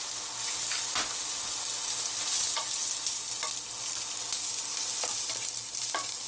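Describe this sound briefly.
Chopped red onion sizzling as it sautés in hot oil in a nonstick frying pan, a steady high hiss. A spatula stirring the onion scrapes the pan and adds scattered sharp ticks.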